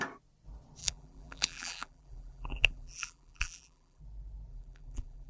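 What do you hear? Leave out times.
Scattered small handling sounds: clicks, taps and short scrapes as lipstick tubes and tools are handled and set down, over a faint low hum.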